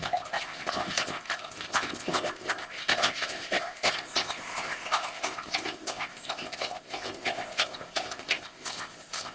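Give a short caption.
Alaskan husky eating wet food from a steel bowl: quick, irregular wet lapping and chewing clicks.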